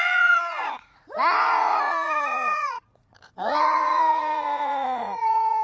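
Domestic cat meowing loudly and insistently, up close: three long, drawn-out meows, each rising and then falling away in pitch, with short pauses between.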